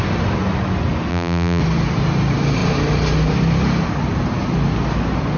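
Honda CBR1000RR-R Fireblade SP's inline four-cylinder engine idling steadily.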